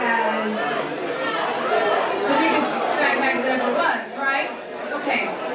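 People talking amid crowd chatter in a large, echoing hall.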